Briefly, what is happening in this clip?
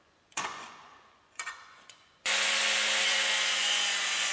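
A few sharp knocks.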